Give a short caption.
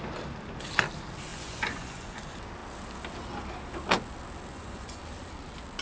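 Street ambience.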